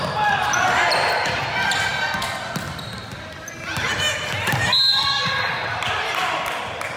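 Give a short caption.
Basketball game on a hardwood gym floor: the ball bouncing among players' and onlookers' voices, echoing in the large hall.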